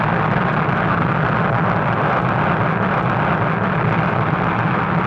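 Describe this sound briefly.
Rocket engines at liftoff: a steady, even rushing noise with no breaks.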